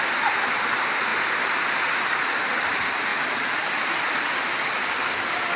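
Water of a waterfall cascading over boulders, a steady, even rush.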